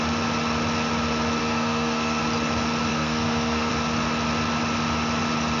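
Steady electrical hum with a faint hiss, unchanging throughout.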